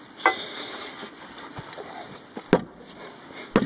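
Two hard hammer blows on a wooden fence stay, about a second apart near the end, driving the stay down against its post; a lighter knock comes at the very start.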